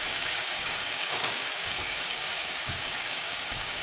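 Boneless skinless chicken breasts sizzling steadily in hot oil in a frying pan as they brown.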